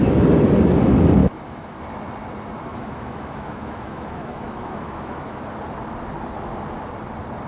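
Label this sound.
jet aircraft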